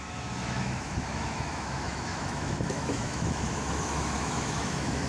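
Cars passing through a roundabout: steady traffic noise with low engine hum, growing slightly louder over the first second.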